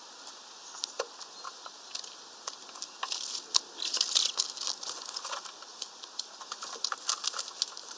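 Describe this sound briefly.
Finches pecking at a mesh peanut feeder and cracking seed.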